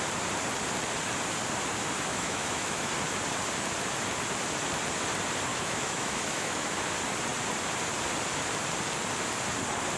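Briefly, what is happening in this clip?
Heavy rain pouring steadily: a dense, even hiss of downpour that does not let up.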